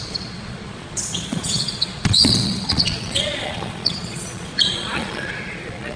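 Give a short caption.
Basketball game on a wooden gym floor: a ball bouncing and dribbling, sneakers squeaking in short high chirps, and players calling out now and then, all echoing in a large hall.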